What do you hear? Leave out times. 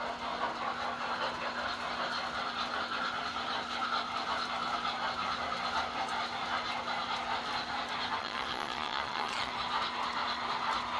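Tinplate toy trains running on metal track: a steady rumble of wheels and electric motors with a constant low hum.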